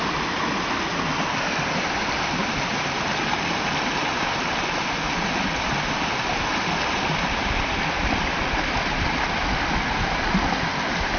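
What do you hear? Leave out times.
Small woodland stream running steadily, a continuous even hiss of flowing water.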